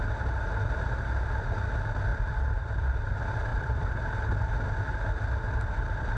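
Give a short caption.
Motorcycle riding along at a steady speed: engine running evenly under heavy low wind rumble on the bike-mounted camera's microphone.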